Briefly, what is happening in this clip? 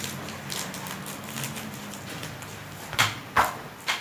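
Plastic packaging of a sealed comic collector's set being cut open along its bottom edge, with light crackles and clicks.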